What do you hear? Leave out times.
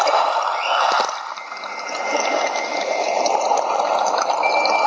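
Rushing-water nature sound from a radio programme, heard through a shortwave receiver.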